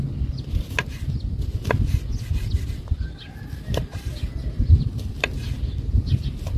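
Kitchen knife slicing mushrooms on a wooden cutting board: a few sharp knocks of the blade striking the board, the loudest about half a second in and another strong one about five seconds in, with lighter cuts between.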